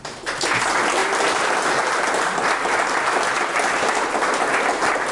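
Audience applauding: a room full of people clapping, starting about half a second in and holding steady.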